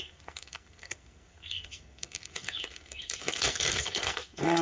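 Light scattered clicks and taps of small objects being handled, with one sharper click about three and a half seconds in. Near the end, a short held voice sound on one steady pitch, like a hummed 'mm'.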